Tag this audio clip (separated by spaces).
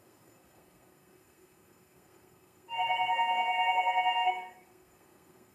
phone Ring telephone